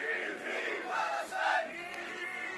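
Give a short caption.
Large crowd chanting slogans together, many voices shouting in a loud, repeating rhythm.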